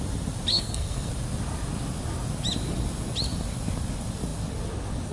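A small bird chirping three short times, faint, over a low steady rumble.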